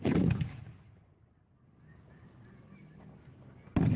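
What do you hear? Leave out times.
Aerial fireworks from finale cakes bursting overhead.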